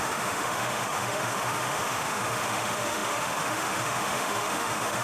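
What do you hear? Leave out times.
Hot air rework station blowing a steady hiss of hot air onto the SMC chip of a MacBook Air logic board, heating its solder so the chip can be lifted off. A low hum runs steadily underneath.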